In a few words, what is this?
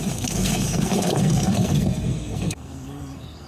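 pouring water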